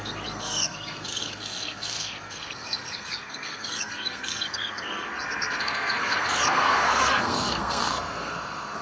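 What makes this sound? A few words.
finch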